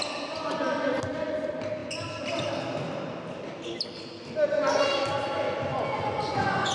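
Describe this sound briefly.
A handball bouncing on a wooden sports-hall floor, with shouting from players and coaches throughout, echoing in a large hall.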